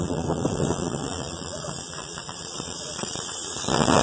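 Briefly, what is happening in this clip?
Ride noise from a mine-train roller coaster: the cars rattling along the track with wind on the microphone.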